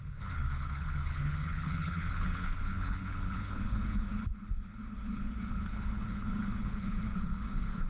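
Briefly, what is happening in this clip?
Nissan Terrano's engine running as the 4x4 drives over a rough gravel track, heard from outside the driver's window with wind on the microphone.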